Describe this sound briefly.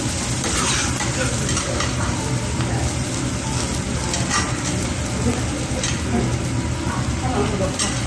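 Wagyu steak and vegetables sizzling steadily on a steel teppanyaki griddle.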